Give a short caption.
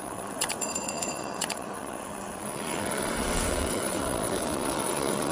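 Handheld butane kitchen blowtorch.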